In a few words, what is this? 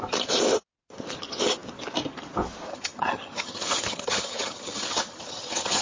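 noodle slurping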